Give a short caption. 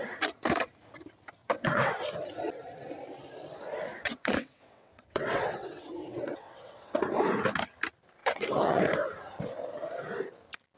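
Skateboard wheels rolling over concrete, broken by sharp clacks of the board and trucks hitting the concrete and metal coping.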